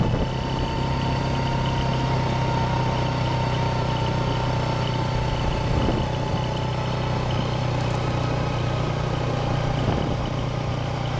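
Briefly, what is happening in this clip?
A vehicle's engine running at a steady speed while driving, with a steady whine that wavers slightly in pitch over a low hum.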